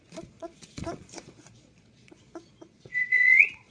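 A whistle used as the puppies' recall signal: one held note that rises sharply at its end, about three seconds in. Before it come a few faint short squeaks and a soft knock about a second in.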